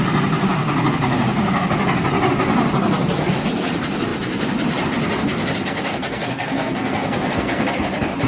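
Steam locomotive 3016 and its train of heritage passenger carriages passing through the station close by at speed: a loud, steady rush of running gear and wheels clattering over the rails, the locomotive going by first and the carriages following.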